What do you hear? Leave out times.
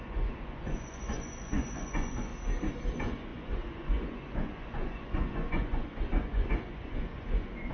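Passenger train moving through the station over pointwork.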